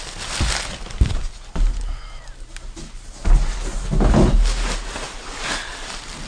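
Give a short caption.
Plastic bubble wrap crinkling and rustling continuously as it is handled and unwound in layers, with louder bursts of crackling and tearing now and then.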